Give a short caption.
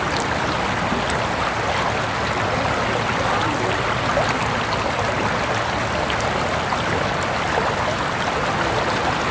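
Shallow river riffle: water rushing steadily over rocks and stones.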